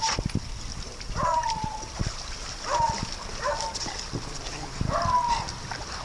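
A dog whining over and over: five short calls, each falling in pitch, about one every second and a half, with scattered clicks and knocks of dogs moving about.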